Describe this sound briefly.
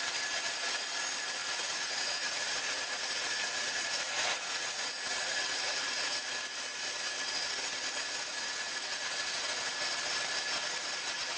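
Table saw running with its blade cutting into a wooden blank that is rotated over it in a sliding jig, shaving it down into a round tapered leg.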